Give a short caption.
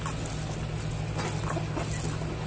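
Close-up chewing and mouth smacking while eating rice and spicy meat pickle by hand.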